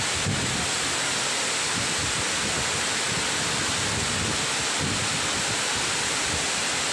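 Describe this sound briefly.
Heavy rain pouring down in a steady, loud rush, with strong wind buffeting the microphone in low rumbles.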